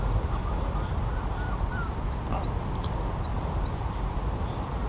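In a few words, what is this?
bird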